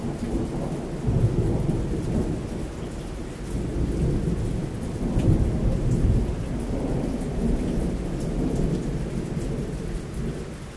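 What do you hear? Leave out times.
A long roll of thunder over steady heavy rain.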